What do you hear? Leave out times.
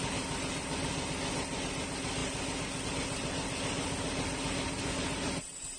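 Band sawmill running steadily.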